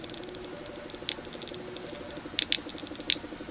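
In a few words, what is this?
button clicks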